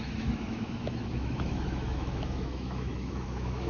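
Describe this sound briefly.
Heavy diesel earthmoving machinery running steadily under load.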